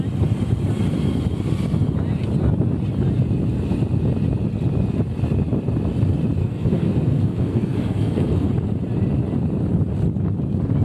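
Steady wind rushing over the microphone of a moving motorcycle, with the engine running under it.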